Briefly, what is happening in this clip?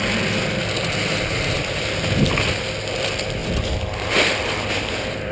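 Wind buffeting the microphone, with the rustle of paraglider wing fabric and lines being handled on the grass.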